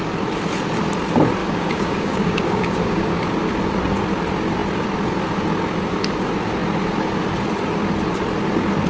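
Electric fan running with a loud, steady whir and hum. A single knock about one and a half seconds in stands out above it, with a few faint clicks.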